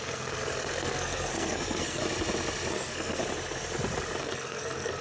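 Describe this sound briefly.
Lexus CT200h's 2ZR-FXE four-cylinder petrol engine running steadily with a knock, which the owner takes for a failing head gasket letting coolant into the cylinders and causing a misfire.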